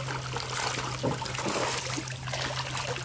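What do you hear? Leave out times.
Water splashing and churning against the side of a small boat as fish thrash at the surface for food thrown in, over a steady low hum.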